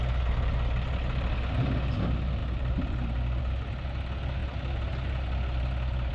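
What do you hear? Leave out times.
Diesel tractor engines running steadily at idle, a constant low engine hum with no revving.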